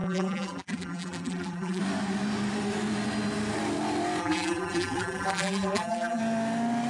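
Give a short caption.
MG Metro 6R4 rally car's 3-litre V6 engine revving hard, its pitch climbing and falling repeatedly through gear changes.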